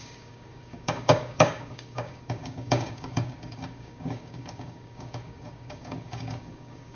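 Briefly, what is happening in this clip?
Scattered small clicks and knocks of hand work on the casing of an Eschmann E50 diathermy unit as its side screws are taken out and the cover is handled.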